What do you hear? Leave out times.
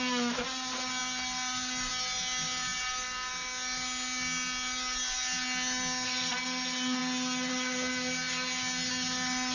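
Milwaukee cordless oscillating multi-tool buzzing steadily as its blade trims cured expanding foam flush with a timber door lining.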